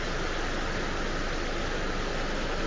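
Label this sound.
running water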